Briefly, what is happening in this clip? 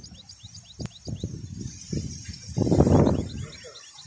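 Wind buffeting the microphone in irregular low rumbling gusts.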